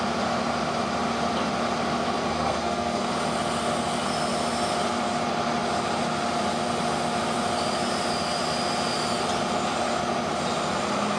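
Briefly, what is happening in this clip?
Doosan DX300 excavator's diesel engine running steadily under hydraulic load, with a steady whine, as the material-handling boom and orange-peel grapple move.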